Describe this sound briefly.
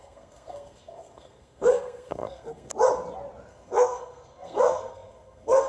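Dogs barking angrily.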